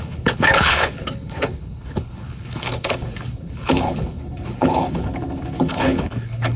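Scattered metal clinks and knocks as the steel tip of a cant hook is set into a hole in a steel unistrut rail and its handle is levered against a log, with a louder scrape about a second in.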